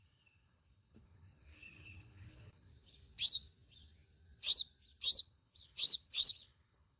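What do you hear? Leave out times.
House sparrow giving single sharp chirps, about eighteen in all at uneven intervals, some in quick pairs.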